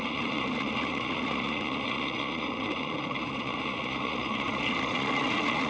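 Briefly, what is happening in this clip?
Dune buggy engine running steadily while the buggy drives along a dirt road.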